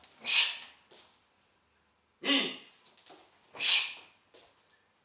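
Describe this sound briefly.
Karate drill calls: a short shouted call.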